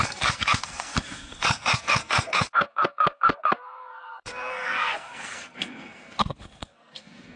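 XM177E1 electric airsoft gun firing a string of about fifteen single shots, each a sharp clack with a short gearbox whir, coming faster toward the end at about four a second. A rustle follows.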